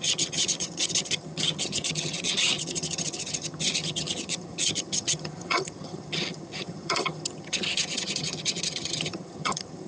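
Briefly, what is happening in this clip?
Alcohol marker tip rubbing and scratching across coloring-book paper in short back-and-forth strokes, with a few sharp clicks among them.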